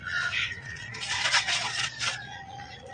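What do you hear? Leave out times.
Kitchen knife slitting open an aluminium foil packet.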